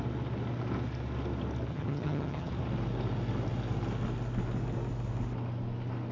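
Whirlpool dishwasher running on a test cycle just after its heating element was replaced: a steady motor hum under an even rush of water.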